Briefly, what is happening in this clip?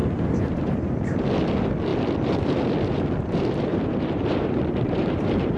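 Wind buffeting the microphone: a steady, low rushing noise.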